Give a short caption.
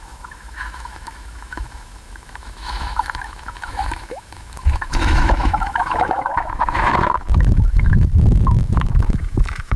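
Creek water heard from a submerged camera: a soft, muffled, steady gurgle.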